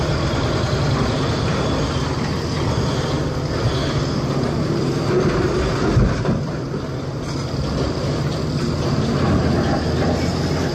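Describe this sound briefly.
Diesel engines of a tipper truck and a SANY SY225 excavator running together under load, with rock clattering as the excavator loads the truck.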